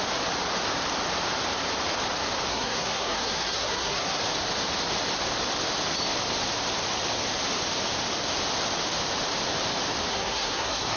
The wind in the trees. Birds busy. Definitively more than two, maybe four, more?
The calmness. The waves of winds coming and going. It´s not warm, but neither cold. Good I have a jacket on. That tree in the middle, why has it that leaning pole? The common fields behind. Children must love it here. But not today. There´s a plane in the sky. With people. Where do they come from? Tourists, going to the high mountains? Focused listening, global listening. I lose my focus often. It is calm and safe here. More warm inside of course, but I will come back there soon. Good with the air here in Jämtland. Breathing the air from the mountains. Good. Keep doing it. Listening. Recording. Now waves again. Am I at the sea? The crow reminds me not. But definitely calm waves. Of wind. In the trees.